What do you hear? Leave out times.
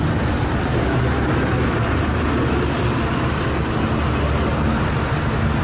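Truck running, its engine and road noise heard from inside the cab as a steady low drone.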